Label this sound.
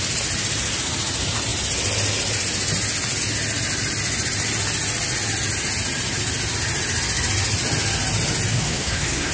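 rooster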